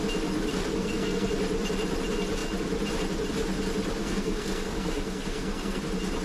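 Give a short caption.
Steady, loud running noise of Baldwin K-36 2-8-2 narrow-gauge steam locomotive No. 482, heard from inside its cab while under way.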